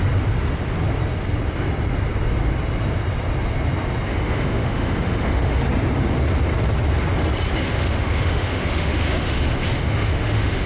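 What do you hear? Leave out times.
Container freight train wagons rolling past with a steady low rumble of wheels on rail.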